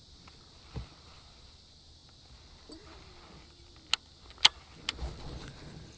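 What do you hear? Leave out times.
A baitcasting reel being handled just before a cast.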